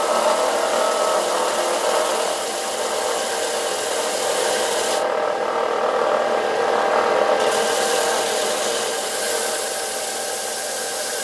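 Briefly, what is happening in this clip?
RYOBI BDS-1000 belt-disc sander running.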